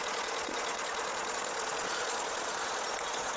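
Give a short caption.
Small single-cylinder model steam engine running steadily and fast, a quick even beat of exhaust chuffs over a steady hum. It is running unloaded, the boat out of the water and its propeller turning in air.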